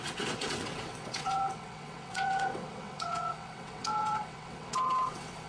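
Mobile phone keypad dialling tones as a number is keyed in: five short beeps about a second apart, each two notes sounding together and starting with a faint key click.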